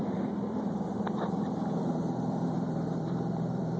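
Steady drone of a twin-engine propeller airplane's engines and propellers in flight, heard from inside the cabin: a constant low hum with no change in pitch.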